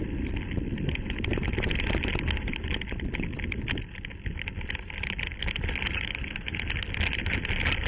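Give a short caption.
Mountain bike ridden over a rough gravel dirt track: a loud rumble of wind on the microphone, with tyres crunching over stones and the bike and camera mount rattling in many small knocks.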